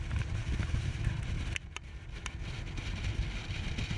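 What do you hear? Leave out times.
Outboard motor of a small fishing boat running at speed, under a heavy low rumble of wind on the microphone and a hiss of water rushing past the hull.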